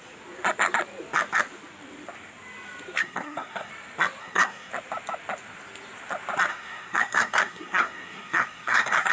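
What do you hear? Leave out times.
Several white domestic ducks quacking in rapid runs of short calls, often overlapping.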